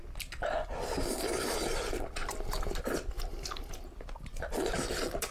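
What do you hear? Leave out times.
Close-miked eating of a sauced fish head: wet chewing, slurping and sucking at the meat and bones, with chopsticks clicking on the bowl and plate.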